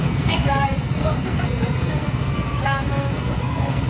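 Girls' voices talking over a loud, steady low rumble.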